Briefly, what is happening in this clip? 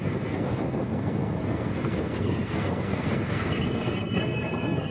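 Wind rushing over the microphone and the running of a motorcycle's engine and tyres, heard from a motorcycle riding along in traffic.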